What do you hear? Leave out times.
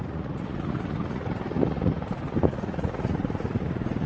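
AH-64 Apache attack helicopter's twin turboshaft engines and main rotor running while it taxis, heard from a distance as a steady low rumble broken by uneven pulses.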